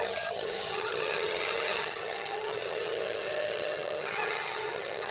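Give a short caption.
Small electric drive motors and plastic gearboxes of toy RC construction machines (a wheel loader and an excavator) whining as they run.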